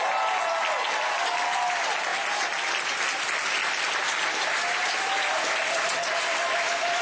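A large audience applauding loudly and steadily, with a few whoops and shouts mixed in.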